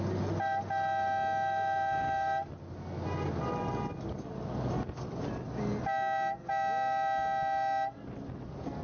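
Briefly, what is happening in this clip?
A vehicle horn honking in a pattern.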